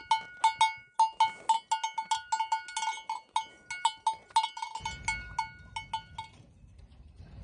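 Metal bell on a grazing cow's collar clanking irregularly, several strikes a second, each ringing the same note; the clanking stops about six seconds in. A low rumble comes in near the end.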